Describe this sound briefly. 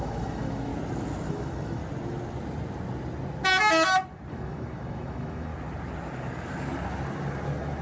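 Bus telolet horns playing short stepping multi-note tunes.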